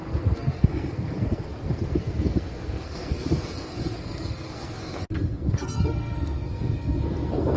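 Tram passing with a low rumble and wind buffeting the microphone. After a cut about six seconds in, a single bell-like ring of several clear tones sounds once and fades, the higher tones dying first: a tram's warning gong.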